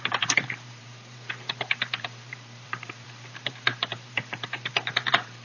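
Typing on a computer keyboard: quick keystroke clicks in several short runs with brief pauses between them, over a steady low hum.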